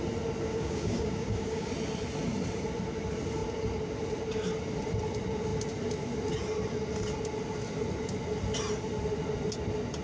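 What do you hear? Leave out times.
E353 series limited express electric train running at speed, heard from inside a passenger car: a steady rumble of wheels on rail with a steady hum and scattered clicks.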